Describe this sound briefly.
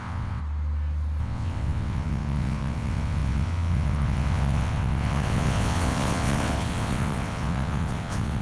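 Heavy diesel vehicles passing on a highway one after another, a large farm tractor and trucks among them, with tyre noise. Each engine's steady low drone rises and fades as it goes by.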